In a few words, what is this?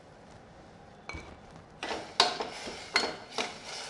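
ladle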